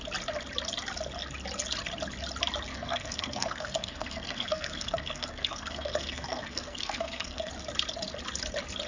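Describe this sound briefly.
Aquarium water trickling and bubbling steadily, with a dense patter of small drips and splashes.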